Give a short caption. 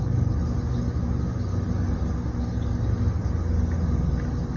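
Steady low rumble and hum of room background noise.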